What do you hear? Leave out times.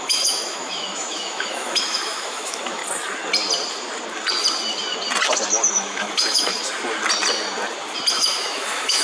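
Pale-mandibled aracari calling.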